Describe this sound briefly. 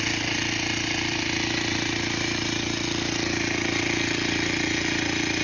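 Electric demolition hammer running steadily with rapid, even blows as it drives a steel earth rod into the ground.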